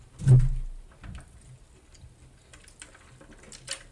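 A single loud, low thump about half a second in, then faint scattered clicks and mouth sounds of chewing and of sipping from a paper drink cup near the end.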